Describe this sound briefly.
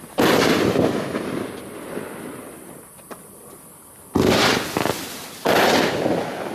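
The Chief, a 500-gram consumer firework cake, firing shot after shot: about a dozen sharp bangs, each trailing off in a long echo.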